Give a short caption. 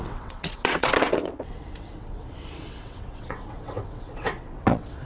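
A small hand tube cutter being worked on a gas pipe: scattered sharp metallic clicks and scrapes.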